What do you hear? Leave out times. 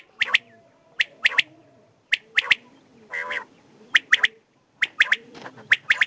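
Quail calling repeatedly: short, sharp notes in quick twos and threes.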